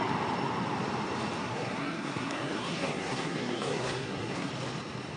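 Steady background noise of road traffic, slowly growing fainter, with a few faint ticks in the middle.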